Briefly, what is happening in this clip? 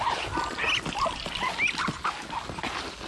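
A flock of small ducklings peeping and calling over one another in many short calls, with scattered clicks and rustling.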